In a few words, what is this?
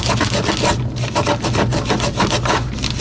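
sandpaper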